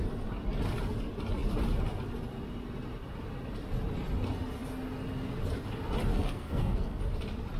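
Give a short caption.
Inside a moving bus: the steady rumble of the engine and road, with wind noise and small cabin rattles.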